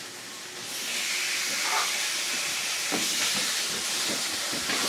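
Food sizzling in a hot frying pan, a steady hiss with a few faint knocks over it.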